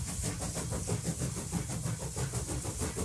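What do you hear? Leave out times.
Train in motion heard from aboard a carriage.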